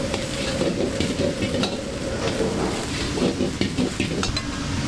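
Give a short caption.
Egg fried rice sizzling in a wok while a metal ladle stirs and scrapes through it, with frequent sharp clacks of metal against the wok.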